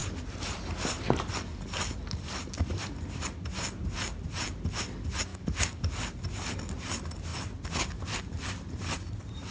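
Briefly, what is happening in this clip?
Pumice grill brick scraping over a short-haired American Bully's coat, raking out dead undercoat hair.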